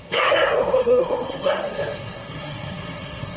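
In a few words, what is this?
dog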